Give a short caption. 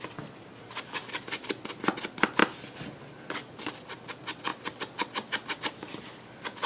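Scissors cutting paper.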